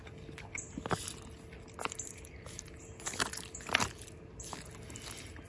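A person chewing a spoonful of pork-and-barley MRE main: faint mouth sounds with a few soft clicks and smacks.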